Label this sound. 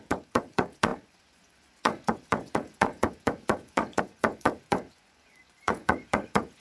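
frame drum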